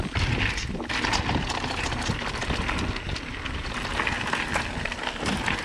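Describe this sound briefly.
Mountain bike riding fast down a rough trail: steady tyre noise with constant knocking and rattling over the ground, and wind buffeting the microphone in a low rumble that grows louder late on.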